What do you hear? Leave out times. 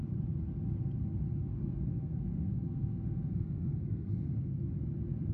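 Steady rumble of a jet airliner's engines and airflow heard inside the passenger cabin during the climb after takeoff.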